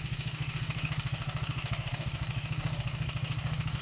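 KTM RC 390's single-cylinder engine idling steadily through an aftermarket Akrapovič exhaust, an even pulse of about a dozen beats a second.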